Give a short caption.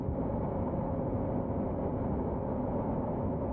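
JR Hokkaido 731 series electric train running at a steady speed, heard from inside the motor car, a car with Hitachi IGBT VVVF traction control. It makes a continuous rumble of wheels on rail with a steady low hum.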